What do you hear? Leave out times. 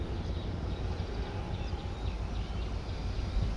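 Progress Rail MDGT42ACL diesel locomotive and its train approaching with a steady low engine rumble and track noise.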